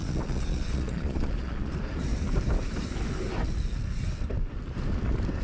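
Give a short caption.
Steady wind rush buffeting the microphone of a mountain bike's camera as the bike rolls down a dirt singletrack, mixed with the rumble of the tyres on the dirt.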